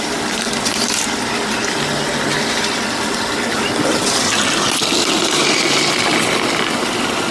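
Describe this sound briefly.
Wax flakes poured in short rustling bursts into an aluminium pouring pitcher on a kitchen scale, over a steady low hum.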